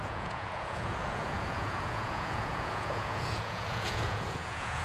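Electric radio-controlled cars running across grass, heard over a steady low rumble.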